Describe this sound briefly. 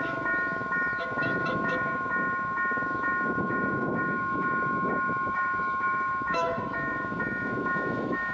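Level-crossing warning bell ringing in a steady, high, multi-note pattern while a diesel passenger train approaches.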